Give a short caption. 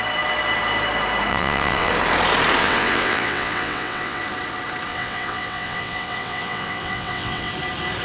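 Dutch level-crossing warning bells ringing steadily while a train approaches on the rails.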